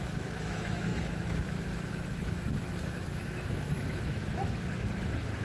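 Steady wind rumble on the microphone of a camera moving along a road, with a low steady drone underneath.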